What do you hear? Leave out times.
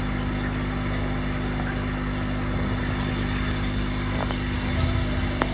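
Steady low hum of running aquarium equipment.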